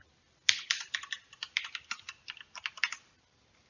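Typing on a computer keyboard: a quick run of keystrokes that starts under a second in and stops a little after three seconds.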